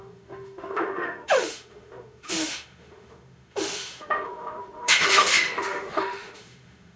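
A bench-presser's sharp, forceful breaths, three of them about a second apart, bracing under a heavy loaded barbell, then a longer, louder strained burst of effort about five seconds in. A short click follows near the end.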